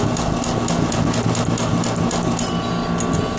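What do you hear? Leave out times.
Sewing machine stitching in free-motion embroidery, the needle running in bursts of rapid ticking.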